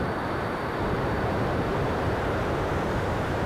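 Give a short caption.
Airflow rush and the whine of the 80 mm electric ducted fan, picked up by a camera mounted on an E-flite F-16 RC jet in flight. It is a steady, loud rushing with thin high whine tones over it.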